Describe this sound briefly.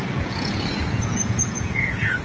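Steady low rumble of city street traffic.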